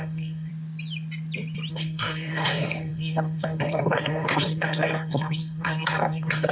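Newly hatched Light Brahma chicks peeping in a run of short calls inside an incubator, busier in the second half, over a steady low hum.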